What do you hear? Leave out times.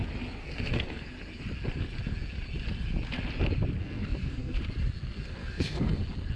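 Wind buffeting the microphone over the rattle and tyre rumble of a mountain bike riding fast downhill on dirt and grass, with frequent small knocks from the bike bouncing over the ground.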